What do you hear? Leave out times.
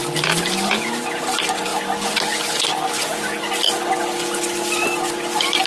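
Irregular sharp clicks and taps, about a dozen, as a knife and plastic-gloved hands pull apart and trim ripe jackfruit on a plate.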